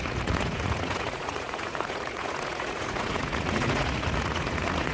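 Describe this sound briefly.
Heavy rain falling on a road and pavement, a steady hiss.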